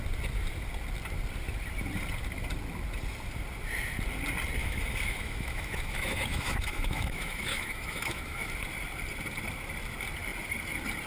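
Wind on the microphone and sea water against a small fishing boat, with a steady hiss that comes in about three and a half seconds in. A couple of knocks sound around six to seven seconds in.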